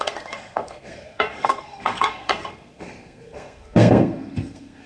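Chopped onion being scraped off a plate into a stone-coated cooking pot: quick clicks and taps of the plate and wooden spoon against the pot's rim. About four seconds in comes one loud knock with a short low ring, a dish or pot being knocked.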